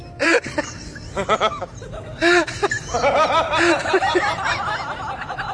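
A person laughing: short snickers and giggles at first, running into more continuous laughter from about halfway through.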